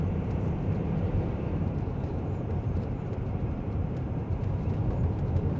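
Class C motorhome driving along a town road: a steady engine and road rumble heard from inside the cab.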